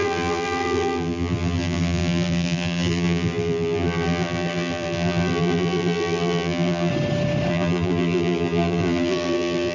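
A diesel-hauled passenger train passing over a level crossing: a steady low engine and rail rumble with wheel clatter from the coaches. Over it run held tones that change pitch every second or two.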